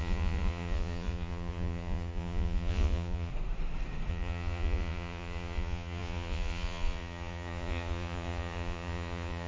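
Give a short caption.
Mitsubishi Fuso Fighter dump truck's diesel engine running steadily as the truck drives at road speed, heard from inside the cab with road noise.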